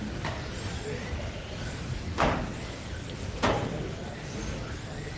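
Electric 1/12-scale GT12 radio-controlled race cars running around an indoor carpet track, a steady hum and hiss, with two sharp knocks about two and a half and three and a half seconds in.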